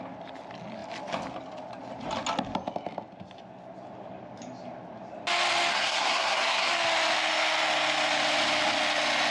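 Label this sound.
pressure release, drill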